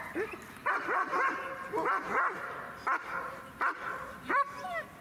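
A dog barking over and over, roughly one or two sharp barks a second with short gaps between.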